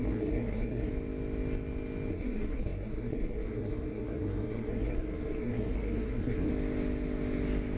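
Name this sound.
motorcycle engine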